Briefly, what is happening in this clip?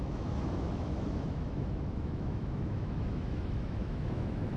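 Wind noise from the airstream of a wingsuit flight blasting over a body-mounted camera's microphone: a loud, steady rushing, heaviest in the low end.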